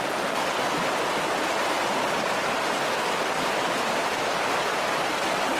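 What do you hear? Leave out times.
Chama River rushing over shallow, broken riffles: a steady, even rush of flowing water.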